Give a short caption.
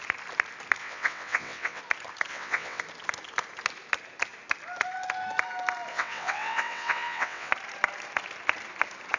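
Audience applauding.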